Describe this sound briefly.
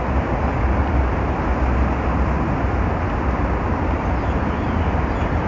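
Steady outdoor city noise: a continuous low rumble with an even hiss above it, no distinct events.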